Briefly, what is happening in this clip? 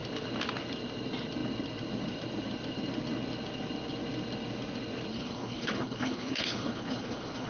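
Electric potter's wheel running with a steady motor hum while a loop trimming tool scrapes clay from the foot of an upside-down bowl held in a pad grip, with scattered sharp clicks and scrapes.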